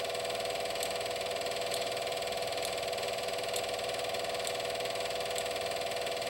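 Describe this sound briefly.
A steady motor hum with a faint regular ticking, unchanging in level.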